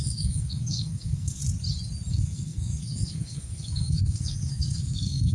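Many short, high bird chirps scattered throughout, over a low rumble of wind on the microphone.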